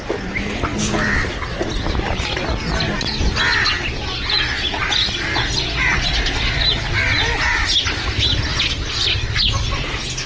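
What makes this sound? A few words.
birds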